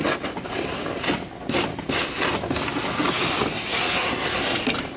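Thin wooden patch plank scraping and rubbing against the canoe hull's planking as it is pressed and slid by hand for a test fit. The scraping is irregular, with small clicks, and ends with a light knock near the end.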